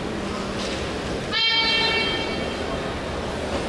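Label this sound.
shoe squeak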